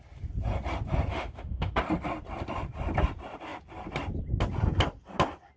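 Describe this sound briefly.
Hand saw cutting a thin wooden plank in repeated back-and-forth strokes.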